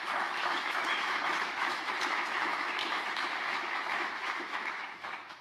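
Audience applauding: a steady spread of many hands clapping that dies away near the end.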